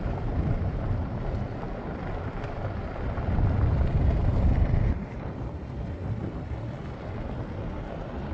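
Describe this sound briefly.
Car driving slowly on a gravel dirt road: tyre crunch and low road rumble, with wind on the microphone.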